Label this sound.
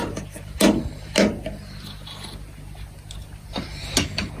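heater knob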